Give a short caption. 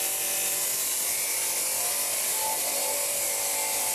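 Hukan abrasive cut-off saw starting up and grinding through a rectangular steel tube with a loud, continuous abrasive scream.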